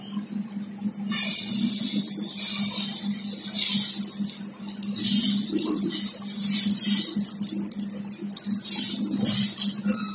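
Thin batter sizzling on a hot frying pan as it is poured in and spread in a spiral with a spoon; the hiss starts about one and a half seconds in, swells and eases as the spoon works, and dies away near the end, over a low steady hum.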